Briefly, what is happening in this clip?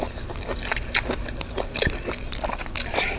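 A person chewing and biting into seafood boil food, jumbo shrimp in hand, with irregular small clicks and crackles throughout.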